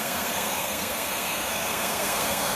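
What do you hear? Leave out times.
High-pressure propane cast-iron wok burner burning at full flame, giving a loud, steady rushing noise of gas jetting through the burner head.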